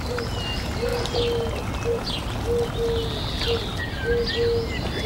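Birds chirping: short gliding chirps and whistles, over a string of short, low, steady notes repeated every half second or so.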